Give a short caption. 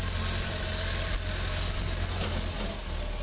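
Volvo 4200 wheel loader's diesel engine running and being revved as the machine drives and works its raised bucket, the engine pitch rising and falling several times.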